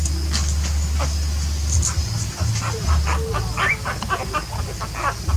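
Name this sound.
puppy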